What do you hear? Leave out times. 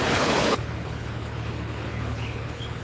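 City street ambience.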